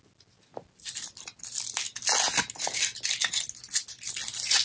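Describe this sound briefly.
Thin foil wrapper being peeled off a Kinder Surprise chocolate egg.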